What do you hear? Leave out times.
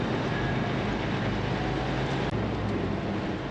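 Engine and road noise heard from inside a moving vehicle's cabin: a steady low drone.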